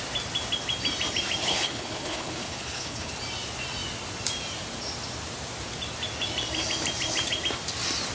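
A small bird singing a quick trill of about a dozen evenly spaced high chirps, twice: once near the start and again about six seconds in. Faint other bird calls sit over a steady background hiss, with a single sharp click about halfway through.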